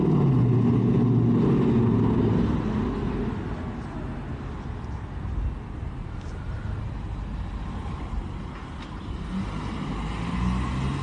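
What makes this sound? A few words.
car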